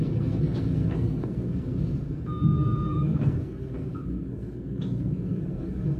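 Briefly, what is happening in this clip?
Tracked skid-steer loader with a snow blade working.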